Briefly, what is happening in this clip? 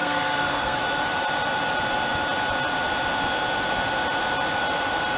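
LEGO Technic electric motors driving the model boat's propellers, a steady whine with gear noise that holds one pitch throughout.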